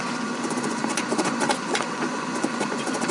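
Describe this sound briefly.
Irregular sharp clicks and taps of a kitchen knife cutting through an onion held in the hand, the pieces dropping onto a plate.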